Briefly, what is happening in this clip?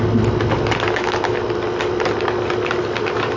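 Plastic snack bag crinkling as it is handled: a run of sharp, irregular crackles over a steady hum.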